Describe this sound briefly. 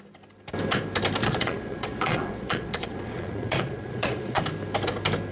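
Fast, irregular typing on a computer keyboard, a dense stream of key clicks.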